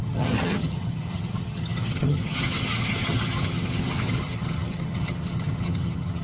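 A tray of baked zucchini rounds topped with tomato and cheese sizzling, hot oil crackling on the baking sheet in a steady fine hiss. A couple of short handling rustles come first, then a sharp knock about two seconds in, just before the sizzling starts.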